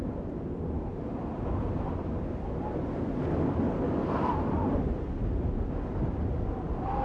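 Low, steady rumbling noise like wind or surf, swelling slightly, with faint thin tones drifting in about four seconds in and again near the end.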